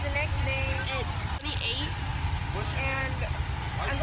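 Steady low rumble of a bus heard from inside the cabin, with voices talking over it.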